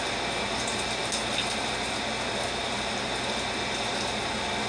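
Steady sizzling of hot cooking oil frying scallion, thyme and garlic on the stove, with a few light clicks about one and a half seconds in.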